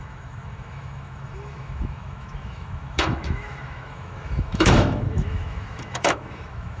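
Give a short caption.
Trunk lid of a 1965 Buick Riviera being shut.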